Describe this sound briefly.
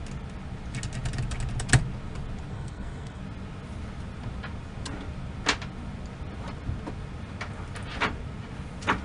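Scattered small sharp clicks and light clatter of handling laptop parts and tools, about seven distinct clicks spread irregularly, over a steady low hum.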